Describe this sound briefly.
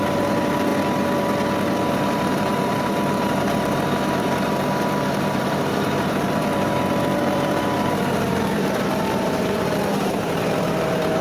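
Ford 5610S tractor's diesel engine running steadily under load while it pulls a box blade over gravel; the engine note shifts in pitch a few times as the speed changes.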